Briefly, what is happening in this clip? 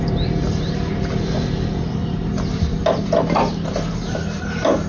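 Scattered clinks, knocks and scrapes of steel concrete-mold parts being scraped clean and taken apart by hand.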